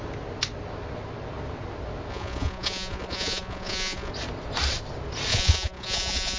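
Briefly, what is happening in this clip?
Power drill boring centre holes in wooden clock dials, running in several stretches that start and stop as the bit cuts into the wood.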